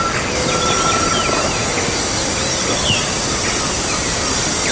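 Forest ambience: scattered short bird chirps over a steady outdoor hiss, with a long thin high tone held for the first two seconds.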